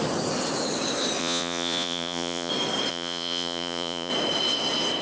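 JF-17 Thunder fighter's jet engine running as the aircraft taxis, a loud rush with a high whine that slowly falls in pitch.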